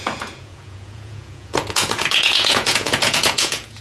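A deck of tarot cards being shuffled by hand: a rapid run of card clicks that starts about halfway in and lasts about two seconds, after one or two single clicks at the start.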